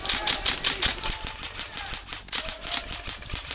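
Airsoft gun firing a rapid string of sharp shots, about seven or eight a second, for nearly four seconds.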